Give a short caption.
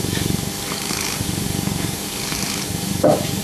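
Domestic cat purring softly and steadily, with three brief faint clicks.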